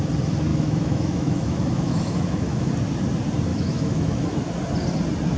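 Steady low rumbling background noise with faint, short high chirps every second or two.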